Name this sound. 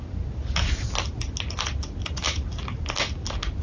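carburetor parts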